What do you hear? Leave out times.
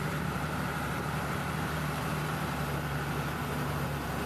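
New Holland TM150 tractor's diesel engine running steadily under load while its front plough blade pushes through snow drifts, heard from inside the cab, with a steady high-pitched whine alongside the engine note.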